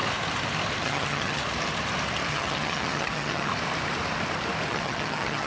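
Fountain jets splashing steadily into a stone basin, a continuous rush of falling water.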